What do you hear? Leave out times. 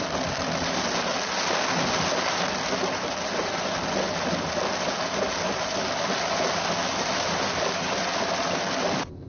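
A moving car heard from inside the cabin.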